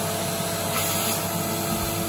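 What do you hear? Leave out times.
A 1991 Numatic Henry HVR200 vacuum cleaner with a 1000-watt motor, running steadily while its floor tool is pushed over carpet.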